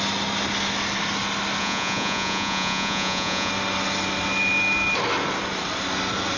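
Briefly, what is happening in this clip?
Engine of the bucket machine loading sludge into a truck, running steadily with a constant low hum.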